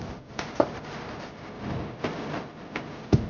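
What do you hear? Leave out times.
Wooden rolling pins rolling out dough on wooden boards, with irregular sharp knocks and taps as the pins and hands strike the boards.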